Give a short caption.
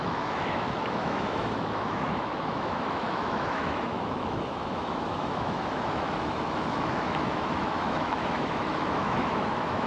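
Steady road noise of a car being driven: an even rush of tyre and wind noise.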